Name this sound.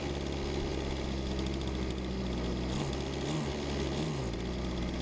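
trimmer engine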